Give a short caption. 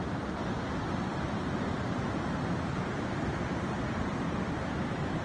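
Ocean surf washing onto a beach, heard as a steady rushing noise with no distinct breaks.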